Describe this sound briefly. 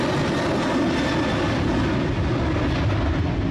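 Boeing 737 airliner's twin jet engines at takeoff thrust through the takeoff roll and lift-off: a loud, steady roar.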